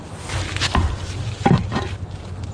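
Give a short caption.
Concrete slabs set down and knocked against one another as they are stood on edge.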